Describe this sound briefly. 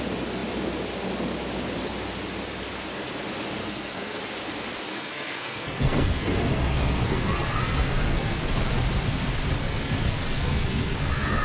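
Steady rain hiss.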